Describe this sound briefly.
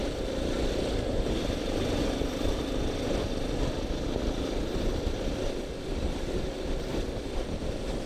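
Yamaha Ténéré 250's single-cylinder engine running steadily under the rider as the motorcycle cruises in traffic, with road and wind noise on the microphone.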